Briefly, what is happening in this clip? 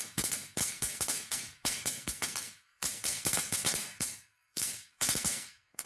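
Dominator Crazy Cracklers fireworks crackling.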